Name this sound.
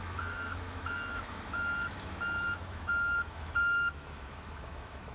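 reversing alarm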